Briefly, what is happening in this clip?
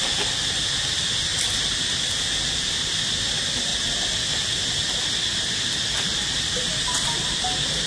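Steady, high-pitched insect chorus, an unbroken drone.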